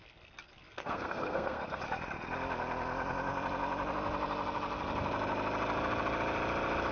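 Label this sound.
motorized bicycle engine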